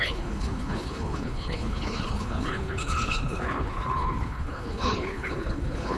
Ernst-Busch-Straße, Berlin, Deutschland - housing project, yard ambience
Evening ambience, yard between houses. Since September 2017, around 450 refugees have been living in the residential building, including families with children and single travellers. The local operation is organised by the Stephanus Foundation, which supports the people with a facility management and local social workers.
(SD702, DPA4060)
1 September 2019